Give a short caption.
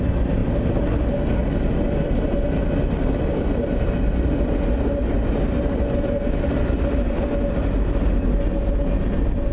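Freight train's covered hopper cars rolling past: a steady rumble and clatter of wheels on rail, with one steady ringing tone held above it for most of the time.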